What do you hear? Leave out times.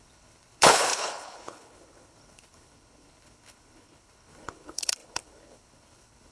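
Smith & Wesson 617-6 .22 Long Rifle revolver firing about ten shots, which empties its ten-round cylinder.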